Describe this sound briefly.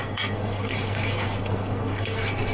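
Wooden spatula stirring and knocking against a nonstick wok as spring onion, garlic and dried chilies fry in oil.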